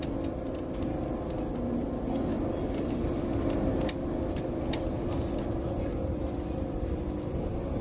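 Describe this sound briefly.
Lisbon street tram running along its rails, heard from aboard: a steady rumbling hum with scattered sharp clicks and rattles, growing gradually louder.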